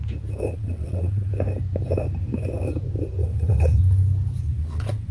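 Quail pecking and scratching in loose hay and seed: a run of soft crunchy taps and rustles, about three or four a second, over a steady low hum that grows a little louder about three and a half seconds in.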